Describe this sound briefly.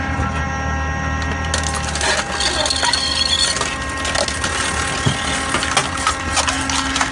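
Hydraulic scrap metal baler: the electric-motor hydraulic pump runs steadily with a humming whine.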